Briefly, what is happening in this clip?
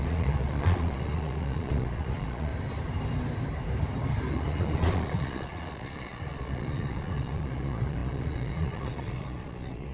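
Intermodal freight train wagons rolling past close by: a steady, loud rumble of wheels on rail.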